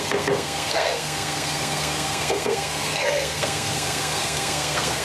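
A metal spoon scraping curry out of a frying pan into plastic takeaway containers, a few short scrapes and knocks over the steady hum and hiss of a commercial kitchen.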